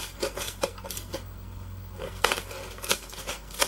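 Small scissors of an HX Outdoors EDC 020A knife-scissors tool snipping through corrugated cardboard: a run of quick, short snips, with a pause of about a second near the middle.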